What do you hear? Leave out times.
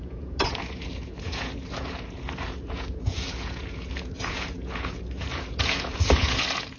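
Shredded aged pumpkin being tossed and mixed in a stainless steel bowl: irregular rustling and squishing with light clicks against the metal, in two spells with a quieter stretch between.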